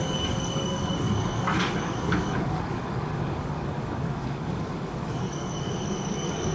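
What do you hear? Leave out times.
Siemens Combino tram rolling past, its wheels squealing on the rails in long high steady tones over a steady low rumble.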